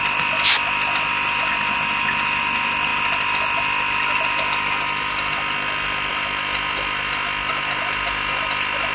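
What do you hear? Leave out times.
Steady electrical hum with a high whine, like aquarium air pumps running in a fish room.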